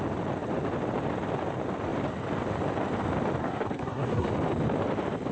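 Motorcycle on the move at a steady pace: a constant rush of wind on the microphone mixed with engine and road noise.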